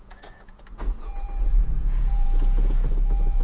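A car engine starting on a flat battery that has been boosted through jumper cables from a running car. After a few faint clicks, the engine cranks briefly, catches about one and a half seconds in, and settles into a steady idle.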